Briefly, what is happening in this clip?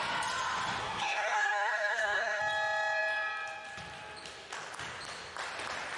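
A basketball bounces on the hardwood court among shouting voices.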